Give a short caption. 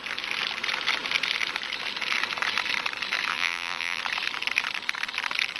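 Gearbox oil boiling in a saucepan full of steel padlocks, giving a dense, fizzing crackle.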